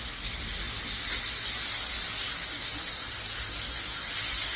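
Rain falling steadily as an even hiss, with scattered drops tapping.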